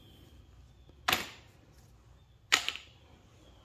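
Two short sharp knocks about a second and a half apart: a small pipe piece and a hand tool set down on paper over a concrete floor.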